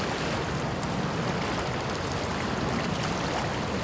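River water rushing steadily over a shallow, stony riffle.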